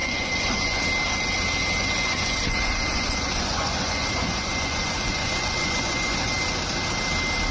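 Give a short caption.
Diesel engines of a CAT E110B excavator and dump trucks running.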